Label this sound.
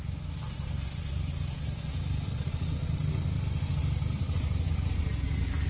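rumble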